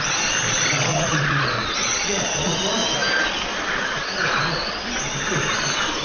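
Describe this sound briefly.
Electric motors of 1/12-scale GT12 RC pan cars whining high, the pitch rising and falling again and again as the cars accelerate and brake around the track.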